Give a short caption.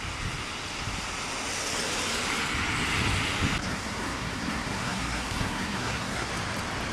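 Street traffic noise, with cars and heavier vehicles running.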